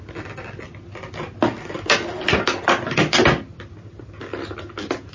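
Clear plastic packaging crinkling and clicking in quick crackly clusters as hands work an action figure free of its twist ties, with a short lull about four seconds in.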